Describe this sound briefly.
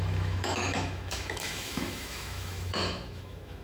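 Spoon and chopsticks clinking against ceramic bowls.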